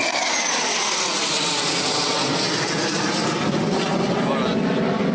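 Military fighter jet flying low overhead: loud, continuous jet engine noise whose tones slide down in pitch as it passes, growing heavier and lower toward the end.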